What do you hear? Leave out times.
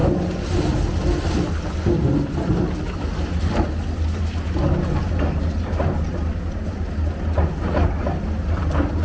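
Hyundai hydraulic excavator's diesel engine running steadily under load, with frequent irregular cracks and clatter of concrete breaking and debris falling as the bucket tears into a building wall.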